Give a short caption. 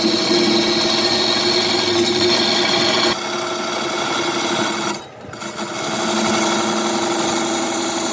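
Wood lathe running while a turning tool cuts the spinning wood: a steady hum under a dense scraping hiss, broken by four short gaps.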